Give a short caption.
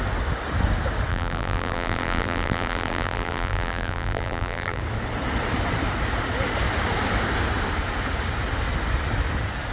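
Small sea waves breaking and washing through the shallows at the shoreline, a steady surf hiss, with wind rumbling on the microphone.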